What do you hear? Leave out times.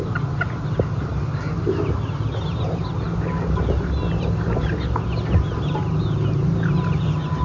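A large flock of white chickens clucking, many short high calls overlapping continuously, a few of them louder, over a steady low hum.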